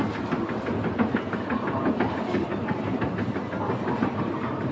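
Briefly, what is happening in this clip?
Escalator machinery running: a steady, rapid clicking rattle over a low hum.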